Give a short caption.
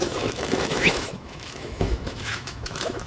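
Plastic packaging crinkling and rustling as a rolled diamond painting canvas is handled, with scattered small clicks and a couple of light knocks.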